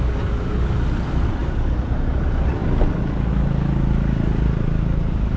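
A car running with the engine and road noise heard from inside the cabin as a steady low rumble. A steady engine hum comes up about two and a half seconds in.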